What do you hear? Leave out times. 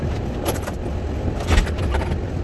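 Engine hoist chains clinking and metal parts clanking as the chains are hooked to an engine and it is lifted: scattered sharp metallic clinks, a few louder clanks among them, over a steady low hum.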